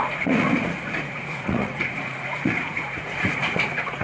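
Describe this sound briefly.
A caver moving with gear through a wet cave passage: a string of knocks, scrapes and splashes.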